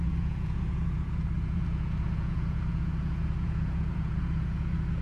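Steady low hum of engine and road noise inside the cabin of a moving car.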